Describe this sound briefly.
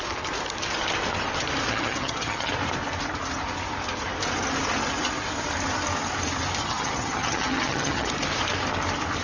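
Small electric motor of a miniature model sand crusher and sifter switched on and running, with a steady mechanical rattle and sand and grit pouring through its shaking sieve.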